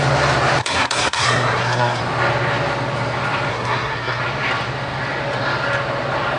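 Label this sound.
tapping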